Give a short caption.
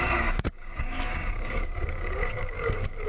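Trek Xcaliber mountain bike rolling over smooth concrete, with a steady rumble from the tyres and wind on the microphone.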